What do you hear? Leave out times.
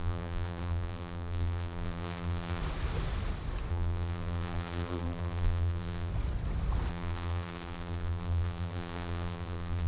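Motor yacht's engines running steadily as a low hum while it cruises past, with the rush of its bow wake and wind buffeting the microphone.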